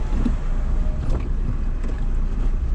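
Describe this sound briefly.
Ford Ranger 4WD crawling over a rocky dirt track, heard from inside the cab: a steady low rumble of engine and tyres.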